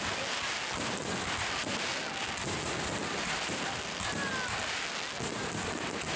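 Aerial firework shells bursting one after another, with a dense, continuous crackle of many small cracks and bangs.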